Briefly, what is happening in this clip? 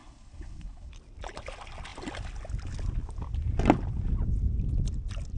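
Water splashing and sloshing around a small fishing boat.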